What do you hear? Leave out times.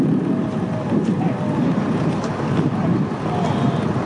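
Wind buffeting the microphone in a steady, fluctuating rumble, with faint distant shouting from the rowing crews and onlookers.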